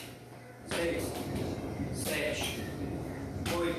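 A voice counting exercise repetitions aloud in Portuguese, one count about every second and a half, three counts in all.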